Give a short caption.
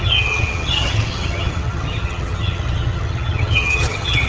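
Outdoor backyard ambience: songbirds chirping and twittering on and off in the background over a steady low rumble.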